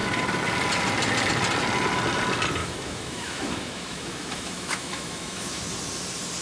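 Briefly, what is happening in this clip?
Automated paper-cutting line, a Perfecta 168 guillotine with a Baumann BASA 7 handling system, running: a steady machine hum with scattered sharp knocks and clunks.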